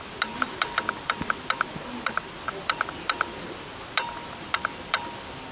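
A run of about twenty sharp, irregularly spaced clicks over five seconds, the loudest about four seconds in, followed near the end by a short low tone.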